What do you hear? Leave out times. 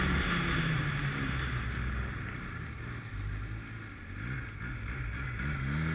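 240-horsepower Arctic Cat snowmobile engine revving in a series of short throttle bursts.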